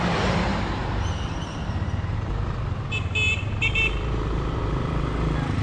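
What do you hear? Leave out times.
Motorcycle engine running steadily beside a highway, with road traffic passing.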